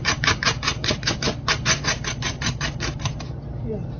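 A knife blade scraping the charred black layer off a slice of burnt toast: quick, even rasping strokes, about six a second, that stop about three and a half seconds in.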